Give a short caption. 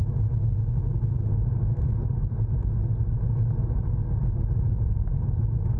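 Wind buffeting the microphone of a handlebar-mounted GoPro on a moving road bike, mixed with tyre and road noise: a steady low rumble.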